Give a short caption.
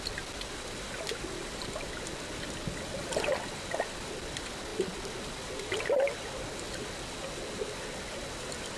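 Underwater ambience picked up by a camera on a speargun: a steady hiss scattered with faint clicks, and a few louder knocks and gurgles.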